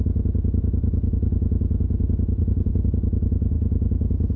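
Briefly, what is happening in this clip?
Side-by-side UTV engine heard from inside the cab.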